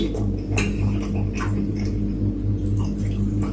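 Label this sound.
fork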